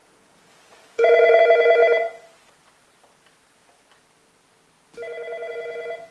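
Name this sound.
phone ringer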